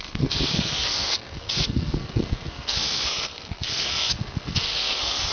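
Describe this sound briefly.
360 aerosol spray paint can spraying in short bursts, a hiss that starts and stops several times.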